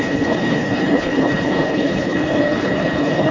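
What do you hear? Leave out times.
Inside an electric passenger train moving off: a steady running rumble with a constant high whine.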